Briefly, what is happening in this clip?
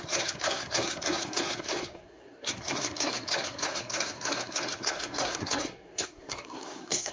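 Famas 224 TK sole-stitching sewing machine stitching a shoe upper to its sole in several runs of rapid, even needle strokes, stopping briefly between runs, with a steady hum carrying on through the pauses.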